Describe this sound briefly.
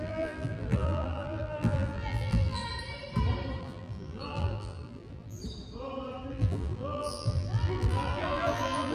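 Basketball bouncing on a sports-hall floor in irregular thuds that echo in the large hall, with players' voices calling over them.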